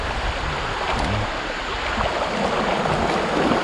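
River current rushing and splashing around a wader's legs as he moves through the water.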